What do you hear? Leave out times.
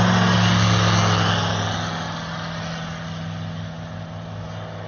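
Light aircraft's Rotax 912 engine and propeller running at high power with a steady engine tone.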